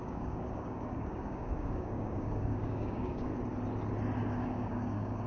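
Steady low hum of motor traffic, a little stronger from about two and a half seconds in.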